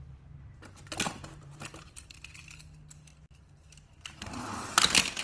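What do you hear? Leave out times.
Die-cast toy cars being handled: scattered light clicks and clinks as they are picked up and set down.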